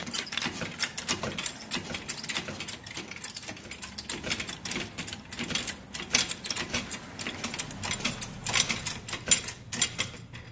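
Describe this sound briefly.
Hydraulic floor jack being pumped by its handle to raise a golf cart, the handle and pump linkage clicking and rattling rapidly and without a break.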